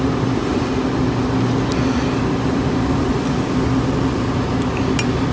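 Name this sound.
lock mechanism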